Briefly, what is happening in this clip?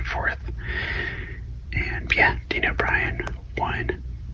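Soft whispered speech running on without a break, over a faint steady low hum.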